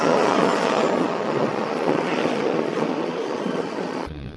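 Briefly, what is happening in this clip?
Street traffic with passing motor vehicles, their engines rising and falling in pitch.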